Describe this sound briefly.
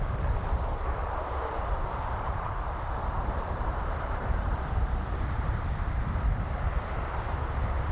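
Lockheed C-130H Hercules's four Allison T56 turboprop engines and propellers running, a loud, steady drone with a deep rumble underneath.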